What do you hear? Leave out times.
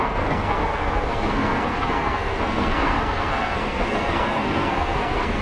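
Tokaido Shinkansen train running along the station tracks: a steady, loud noise of wheels on rail and the moving train, with a low rumble underneath.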